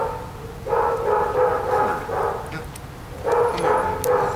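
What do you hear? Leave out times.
Dogs barking in quick runs of several barks, six runs with short pauses between them.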